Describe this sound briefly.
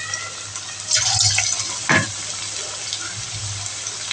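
Onion pakoras deep-frying in hot oil in a kadhai: a low, steady sizzle that starts as the batter goes in.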